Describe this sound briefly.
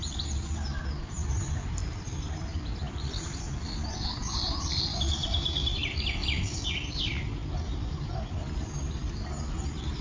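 Small songbirds chirping and singing, with a busy stretch of rapid trills.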